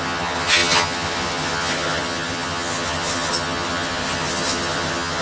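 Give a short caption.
A few light metallic clicks and jingles.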